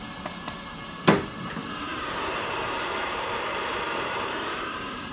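A few light clicks and one sharper click about a second in, as a sponge is handled with tweezers on a small scale, then a steady airy rushing noise that swells for about three seconds and fades away.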